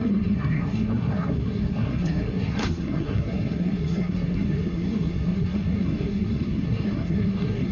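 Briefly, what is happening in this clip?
Cabin noise of a Boeing 737 taxiing: a steady low rumble from the jet engines at taxi power, heard through the fuselage.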